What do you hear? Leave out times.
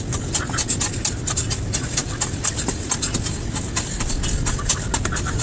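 Garden hoe scraping and chopping into soil and leaf litter.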